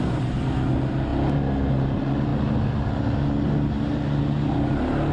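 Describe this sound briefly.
ATV engine running under way on a dirt trail, its pitch rising and falling with the throttle, with rough rushing noise from the ride over it.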